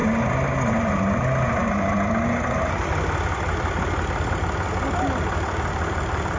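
Al-Ghazi (Fiat) tractor's diesel engine idling steadily, hitched to a sugarcane trolley stuck in mud.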